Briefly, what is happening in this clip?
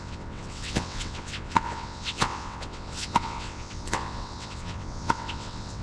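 Pickleball paddles striking the hard plastic ball in a rally: a quick run of sharp pops, each with a short ring.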